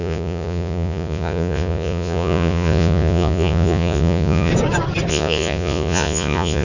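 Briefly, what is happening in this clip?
Keihan 8000 series electric train running, heard from inside the front car and played back sped up: a steady rumble from the wheels and track, with a faint gliding whine and scattered clicks.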